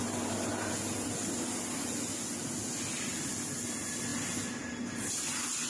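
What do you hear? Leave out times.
Automatic TIG welding torch running an arc on stainless steel: a steady hiss with a faint high whine.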